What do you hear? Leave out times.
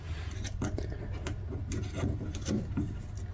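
Plastic zip ties being threaded through an LED light strip and plastic undershield and pulled snug by hand: scattered plastic clicks and rubbing.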